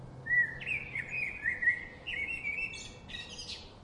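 House sparrows chirping: a quick run of short chirps starts about half a second in, rises a little in pitch and stops shortly before the end.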